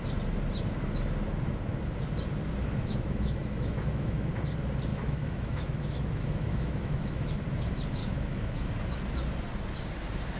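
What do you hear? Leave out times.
Car ferry Ishitegawa's diesel engines and propellers running astern as she backs into her berth.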